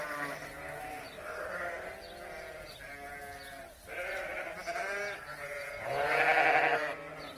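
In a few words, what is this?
sheep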